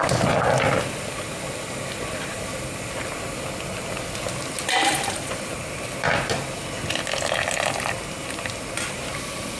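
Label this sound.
knife, boiling pot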